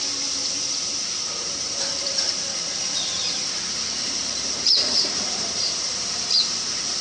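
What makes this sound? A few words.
sparrow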